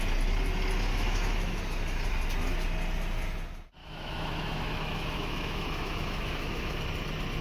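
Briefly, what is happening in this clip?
Volvo FH16 750's 16-litre straight-six diesel engine running at low speed.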